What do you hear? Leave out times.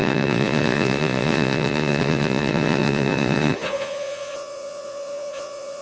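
Small motor on a miniature model tractor driving its post-hole auger.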